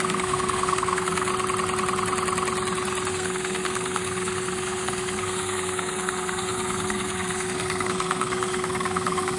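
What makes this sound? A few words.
shop vacuum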